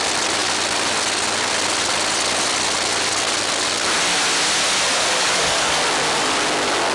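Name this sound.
dragster engine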